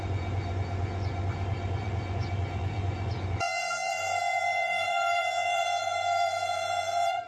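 Pakistan Railways HGMU-30 diesel-electric locomotive idling with a steady low drone. About three and a half seconds in, its horn sounds one long, loud blast of several tones, held for nearly four seconds before cutting off: the signal that the train is about to depart.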